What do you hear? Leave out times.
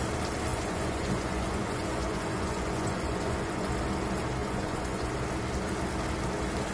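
Pork shoulder steak frying gently in oil in a stainless steel pan: a steady sizzle over a steady low hum.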